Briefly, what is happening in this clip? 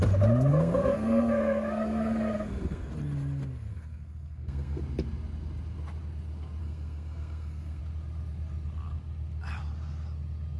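Jeep Wrangler JL engine revving under load as it crawls up a rock ledge.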